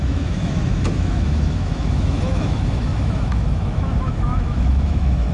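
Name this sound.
jeep engine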